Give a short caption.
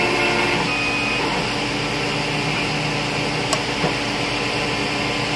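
3D printer running in the background: a steady low hum.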